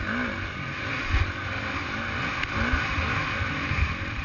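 Dirt bike engine heard from on board the riding bike, its revs rising and falling over and over with the throttle. Dull wind rumble buffets the microphone throughout.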